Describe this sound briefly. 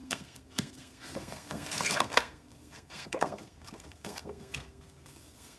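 Paper pages of a spiral-bound sketchbook and loose drawing sheets being turned and handled: a series of rustling, flapping swishes.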